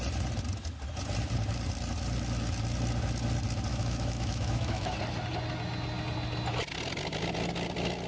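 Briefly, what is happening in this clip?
Allison V-1710 liquid-cooled V-12 aircraft engine running on an engine stand.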